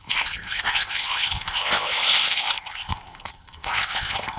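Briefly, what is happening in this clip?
Muffled underwater sound picked up through a camera housing: bursts of bubbling and rushing water, with scattered knocks and clicks.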